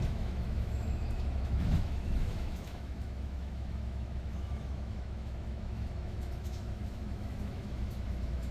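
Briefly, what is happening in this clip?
Cabin sound of a Hyundai New Super Aero City city bus under way: the low drone of its CNG six-cylinder engine with road noise and the knocks and rattles of the cabin fittings.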